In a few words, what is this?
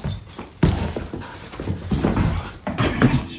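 dog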